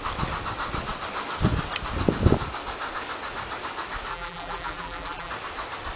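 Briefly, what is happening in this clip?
Garden-railway model steam locomotive running past with a rapid chuffing beat that grows louder as it approaches.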